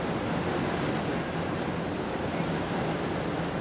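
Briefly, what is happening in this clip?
Manila MRT Line 3 train running, heard from inside the car: a steady rumble and hiss of wheels on rail with a low hum underneath.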